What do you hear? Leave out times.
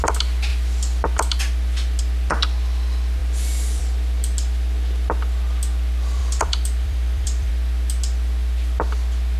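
Computer mouse clicking as chess moves are entered: about a dozen short, sharp clicks at irregular intervals, several in quick pairs, over a steady low hum.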